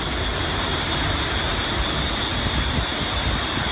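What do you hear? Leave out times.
Hurricane-force wind rushing steadily through palms and trees, with rain, heard as an even, unbroken hiss.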